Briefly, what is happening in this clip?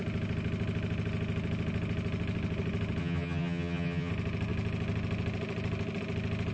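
Small motorboat's engine running steadily at a constant speed, with a fast, even chugging.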